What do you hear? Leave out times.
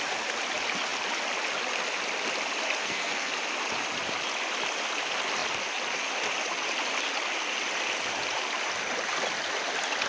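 Steady rushing of a flowing river.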